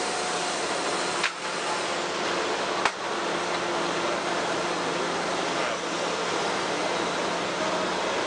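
Two sharp metallic clicks about a second and a half apart as the table saw's sliding table extension is pushed and set. They sit over a steady machine noise with a low hum.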